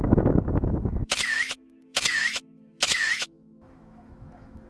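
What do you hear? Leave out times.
Wind buffeting the camera microphone in loud, uneven gusts, with some handling rustle.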